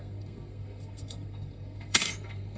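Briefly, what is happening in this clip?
Small metal clicks and clinks as a two-arm gear puller is handled and fitted over a motor's pinion gear.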